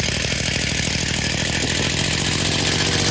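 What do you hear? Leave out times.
Homemade three-cylinder compressed-air engine running under load as it drives a converted riding mower. A loud hiss of escaping air sits over a pulsing engine note that rises and falls in pitch with speed.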